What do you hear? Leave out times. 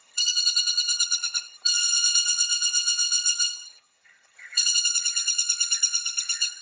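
Woodpecker calling.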